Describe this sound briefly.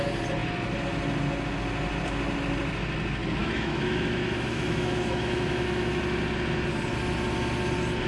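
John Deere 4066R compact tractor's diesel engine running steadily while the tractor drives with a load of lumber on its front loader's pallet forks.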